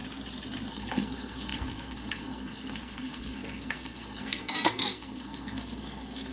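Steady bubbling and sizzling of food cooking on a stovetop: beet soup boiling in an enamel pot, with flounder frying in a pan beside it. A few sharp clinks, loudest about four and a half seconds in.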